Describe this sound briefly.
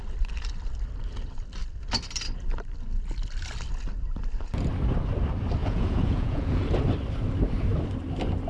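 Wind buffeting the microphone and water slapping a small boat's hull, with scattered knocks and clatter as the anchor rope is hauled in over the bow.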